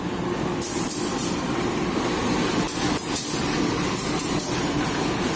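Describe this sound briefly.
Train passing: a CC201 diesel-electric locomotive runs with a steady low drone while the wheels clack over rail joints in an irregular run of sharp clicks.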